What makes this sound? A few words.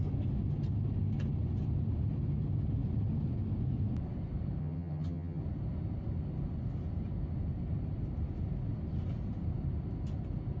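airliner cabin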